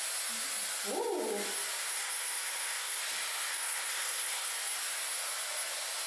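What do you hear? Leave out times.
Dyson Airwrap hair styler with a brush attachment switching on suddenly and blowing steadily at its lowest airflow setting with no heat: a constant rush of air with a thin, high, steady whine.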